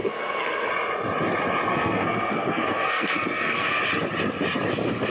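Jet Italia Atom 250 model jet turbine in a 1:4.6-scale RC F-16 flying past: a steady high whine over a rushing noise. It grows louder over the first couple of seconds, then holds.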